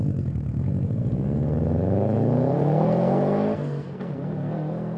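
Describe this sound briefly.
2015 Subaru STI's turbocharged 2.5-litre flat-four running through a stainless steel 3-inch turbo-back exhaust.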